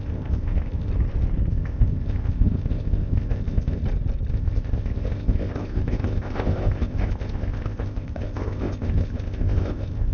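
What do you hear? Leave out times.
Riding noise from a Specialized Stumpjumper mountain bike: wind buffeting the microphone as a deep, steady rumble, with frequent rattles and knocks from the bike throughout.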